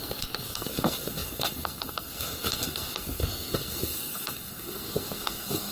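Scattered sharp clicks and light scuffling taps from kittens play-fighting on a woven floor mat. A handful of louder clicks stand out among the quieter taps.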